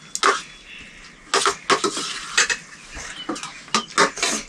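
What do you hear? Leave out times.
Dishes and eating utensils clinking and scraping irregularly during a meal: a dozen or so sharp, uneven clinks.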